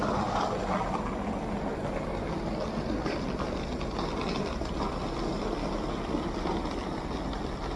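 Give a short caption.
City street traffic: a steady hum of passing vehicles with a few faint brief clicks.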